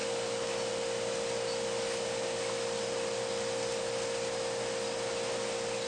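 A steady, unchanging hum: one constant pitch with fainter lower tones beneath it and nothing else, the kind of background whine that electrical equipment gives.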